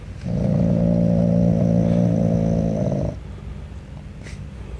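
Asian leopard cat growling low over a raw chicken drumstick: one steady, rough growl lasting about three seconds, starting about half a second in.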